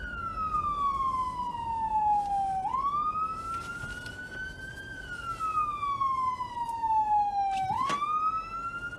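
Police car siren on a slow wail: each cycle jumps up quickly, climbs slowly to a peak about an octave higher and slides back down, roughly once every five seconds. Road and engine noise from the moving patrol car runs underneath.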